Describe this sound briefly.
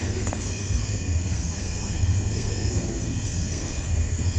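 Crickets and other night insects chirring in a steady chorus, over a low steady hum.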